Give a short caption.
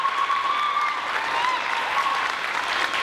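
Audience applauding and cheering.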